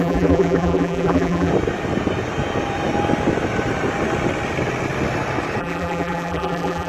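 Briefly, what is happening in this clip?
New Holland Blue Power tractor's diesel engine running under load as it pulls a Horsch seed drill through tilled soil.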